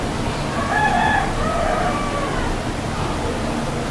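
A rooster crowing once, faint, starting about a second in and lasting about a second and a half, its pitch falling at the end, over a steady background hiss.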